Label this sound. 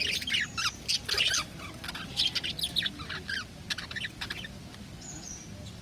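budgerigar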